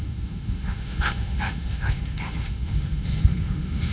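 A golden retriever panting: a run of quick, short breaths starting about a second in, over a low steady rumble.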